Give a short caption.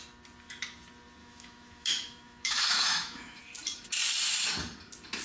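Manual chain hoist being hauled to lift a Jaguar V12 engine out of its bay: the chain rattles through the block with ratchet clicks in several spells, with smaller metallic clicks in the pauses.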